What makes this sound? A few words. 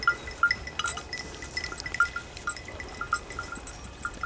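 dog bell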